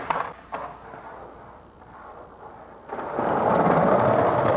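Skateboard clattering on concrete after a bailed trick, a few sharp knocks in the first second. From about three seconds in, skateboard wheels roll steadily over concrete as the skater rides toward the stairs.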